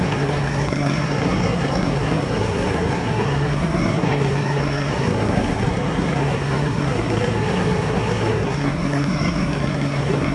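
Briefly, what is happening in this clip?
Caterpillar 420 backhoe loader's diesel engine running steadily, heard from inside the cab, with a thin high whine over the engine hum.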